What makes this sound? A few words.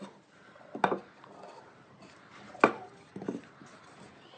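power tool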